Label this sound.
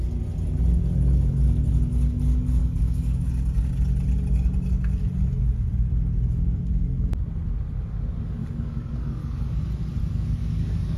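car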